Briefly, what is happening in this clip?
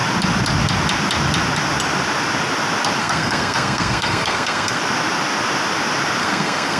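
Metal hand tool clicking and tapping against the hub of a forklift reach truck's load wheel during a wheel change, in several short runs of sharp ticks, over a steady loud background hiss.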